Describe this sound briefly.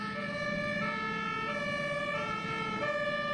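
A Rosenbauer Panther 8x8 airport crash tender, powered by two Volvo inline-six diesels, runs with a low engine rumble.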